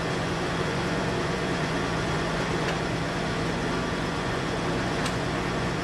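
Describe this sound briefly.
Caterpillar D5K track-type dozer's diesel engine running steadily as the machine crawls onto a trailer, with a few short clanks and clicks.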